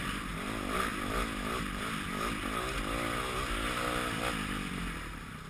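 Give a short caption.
2006 Yamaha YZ250F's four-stroke single-cylinder engine under way on a dirt trail, its pitch rising and falling with throttle and gear changes, over a constant hiss of wind and trail noise.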